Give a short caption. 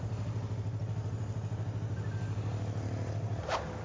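A motorcycle engine idling with an even, pulsing beat.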